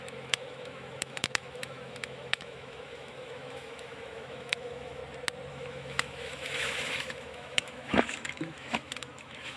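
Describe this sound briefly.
A colony of honey bees buzzing steadily at their nest as smoke is driven into it. Scattered sharp clicks run through the buzz.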